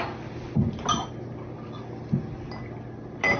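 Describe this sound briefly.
Liquid poured back and forth between two drinking glasses to mix two solutions, in several short pours with sharp glass clinks between them.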